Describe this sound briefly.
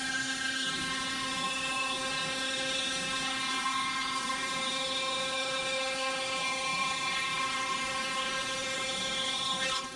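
KOMO CNC router spindle cutting an aluminium extrusion.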